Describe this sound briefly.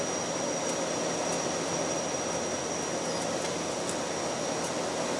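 Steady drone of a Bombardier Dash 8 Q400 airliner heard on the flight deck during final approach: its Pratt & Whitney PW150A turboprops and six-bladed propellers, mixed with airflow noise, plus a thin high whine.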